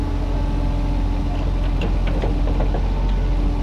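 Kubota mini excavator's diesel engine running steadily as it works, with a few light clicks and knocks about two to three seconds in.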